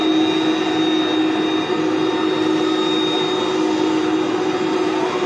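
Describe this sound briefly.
Jet engines of an Airbus Beluga ST cargo plane running at taxi power.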